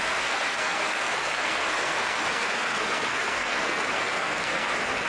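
Crowd applauding steadily after a table tennis rally, easing off a little near the end.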